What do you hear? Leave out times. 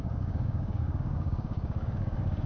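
Motorcycle engine running steadily, with a fast, even low pulsing and no change in revs.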